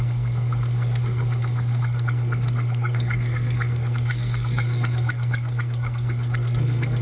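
Embossing tool working the reed slot of a harmonica reed plate in rapid, even strokes, over a steady low hum.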